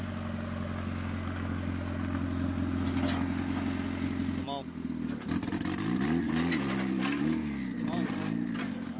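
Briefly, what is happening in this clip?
Turbocharged Honda D16 single-cam VTEC four-cylinder idling steadily.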